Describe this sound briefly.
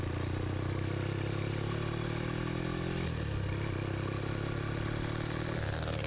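Honda Tiger single-cylinder motorcycle fitted with an aftermarket racing muffler, running on the road.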